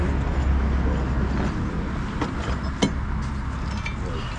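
Rusty old motorcycle parts being handled, with a sharp metal clink about two and a half seconds in, over a low rumble.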